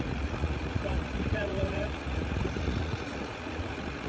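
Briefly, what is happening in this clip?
2003 Duramax LB7 6.6-litre V8 turbodiesel idling steadily at operating temperature, its oil filler open for a crankcase blow-by check.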